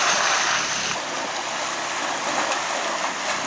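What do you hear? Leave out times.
Ford Bronco Everglades tyres splashing and churning through muddy trail water, a steady rushing spray of water with the engine running low underneath.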